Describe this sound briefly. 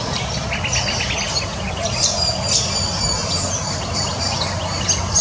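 Small birds chirping and trilling repeatedly over a steady low rumble.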